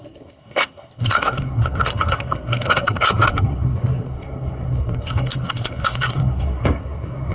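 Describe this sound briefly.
Metal clinks and taps of a spanner, bolts and motorcycle frame parts being handled and fitted.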